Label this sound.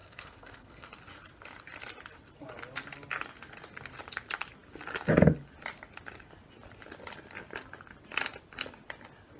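plastic packaging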